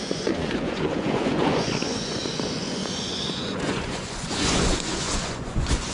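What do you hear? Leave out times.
Nylon pump sack being rolled and squeezed to push air through the valve of an inflatable sleeping pad: crinkly rustling and crackling of the fabric, with three spells of rushing air.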